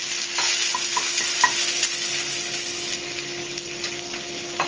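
Water sizzling and bubbling in a hot wok over garlic and ginger fried in oil, with a steady hiss. A wooden spatula stirs and taps against the pan a few times in the first two seconds and once more near the end.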